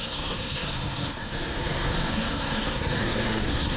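Portable generator engine running steadily, powering the site's work lights, with a high hiss over it that is strongest in the first second or so.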